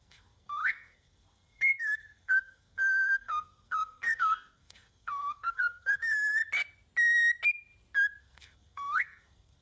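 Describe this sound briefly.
Cockatiel whistling a long string of short clear notes, some sweeping sharply upward.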